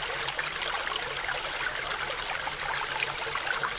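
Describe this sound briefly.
Shallow mountain stream flowing over rocks, a steady rush and trickle of water.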